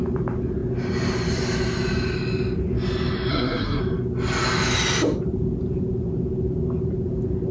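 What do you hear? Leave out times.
Long breaths and water moving in a filled birth tub, over a steady hum.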